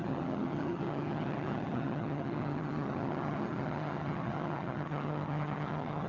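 A pack of BriSCA F1 stock cars racing, their V8 engines running loud and steady together with no break.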